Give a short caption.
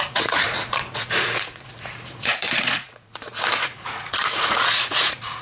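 A paper envelope being handled and cut open with small scissors: irregular rustling and crinkling of paper, with scissor snips and sharp clicks throughout.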